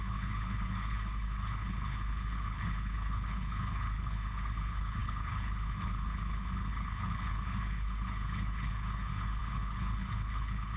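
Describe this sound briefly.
Kitfox Series 5 light aircraft's engine and propeller droning steadily, heard from inside the cockpit in flight.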